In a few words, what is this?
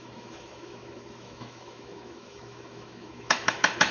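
bowl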